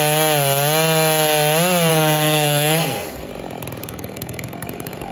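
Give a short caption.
Two-stroke Stihl chainsaw bucking a log. It idles.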